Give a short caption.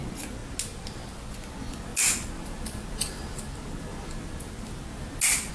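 Scissors snipping insulation paper for a ceiling-fan stator's slots.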